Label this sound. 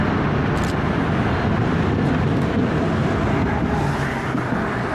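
traffic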